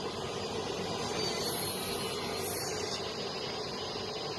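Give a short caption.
Woodworking table saw running steadily as boards are fed through it, its high whine dipping and recovering several times as it cuts, with short bursts of high hiss.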